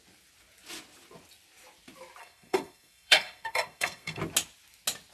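Metal cookware being handled: a few light ticks, then a quick run of louder clanks and knocks a little past halfway.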